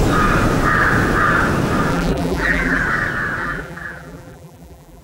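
A bird giving about seven harsh calls in a row over faint outdoor background noise; the calls and the background fade out to silence about four seconds in.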